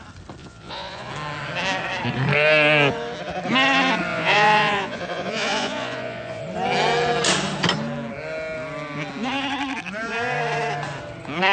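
A flock of Zwartbles sheep, ewes and lambs, bleating over one another as they crowd in for the feed bucket, with the loudest calls about two and a half seconds in and near the end. A single sharp knock sounds about seven and a half seconds in.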